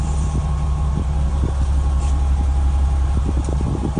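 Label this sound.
boat engine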